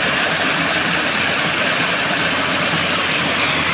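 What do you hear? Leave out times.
Steady rush of water at a small cascade.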